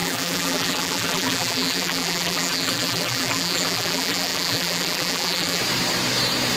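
Outdoor yard ambience: a steady hiss with a faint high chirping call that repeats about once a second, and a couple of light clicks about two seconds in.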